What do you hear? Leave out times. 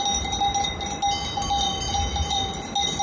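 Metal bells clanking and ringing irregularly, with several steady ringing pitches. They grow fainter in the last part, where a low rumble comes in.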